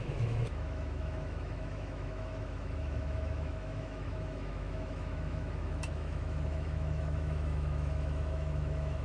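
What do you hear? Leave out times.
Tractor engine running steadily, heard from inside the cab while it pulls a TMR mixer wagon. A steady mid-pitched whine sits over the low drone, and a few faint ticks come through.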